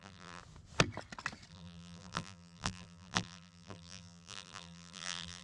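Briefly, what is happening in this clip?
A hatchet splitting dry boards into kindling on a wooden chopping block.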